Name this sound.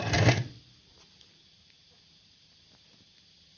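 distributor cap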